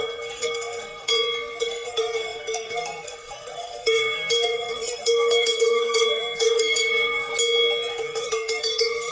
Soundscapes > Nature
campanacci mucche (cow bells)
sound of cows bells in mountain field recorded with my cellphone.
cell-phone, field-recording